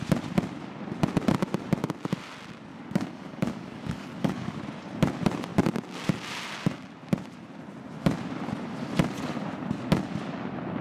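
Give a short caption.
Aerial fireworks display.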